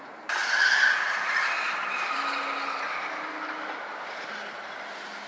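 A Volvo's tyres squealing on a smooth concrete floor as the car launches hard. The squeal starts suddenly about half a second in and fades slowly over the next few seconds, heard from inside the cabin.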